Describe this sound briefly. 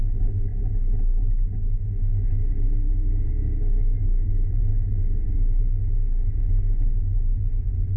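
Jeep Wrangler JK Rubicon engine and drivetrain running at low speed off-road, a loud, steady low rumble.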